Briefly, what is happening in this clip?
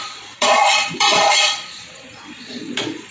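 Steel spoon knocking and scraping against a steel pan and plate while syrup-soaked rasgullas are spooned out: four sharp metallic clinks with a short ring.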